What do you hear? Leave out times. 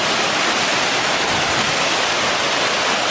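Water cascading down a stepped rock waterfall into a pond, a steady rushing that does not let up.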